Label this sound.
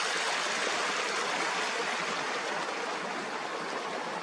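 stream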